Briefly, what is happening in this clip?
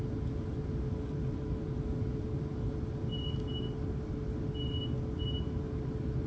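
Steady interior hum and rumble of a stationary Class 450 Desiro electric train, with a constant whine from its onboard equipment.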